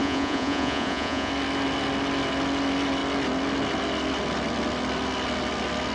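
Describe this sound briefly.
Biplane's piston engine and propeller droning steadily in flight, the pitch dipping and rising a few times.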